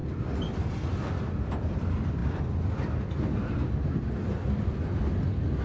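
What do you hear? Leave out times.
Freight train of boxcars and tank cars rolling steadily past: a continuous low rumble with many quick clicks and knocks of wheels over the rail joints.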